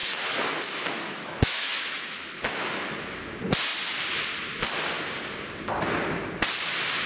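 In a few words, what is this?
whip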